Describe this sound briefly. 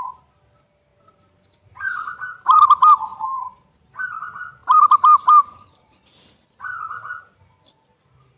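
Zebra dove (perkutut) singing.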